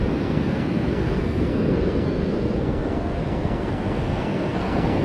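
Steady rush of surf at the shoreline, with wind buffeting the microphone.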